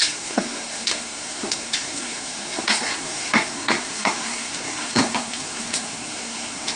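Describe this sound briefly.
Venetian blind slats clicking and rattling against each other as a cat pushes through them.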